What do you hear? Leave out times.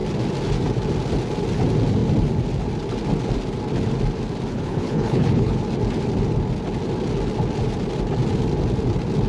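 Steady tyre and road noise from a Tesla electric car driving on a wet road, heard from inside the cabin, a low rumble with a hiss of spray and rain and no engine sound.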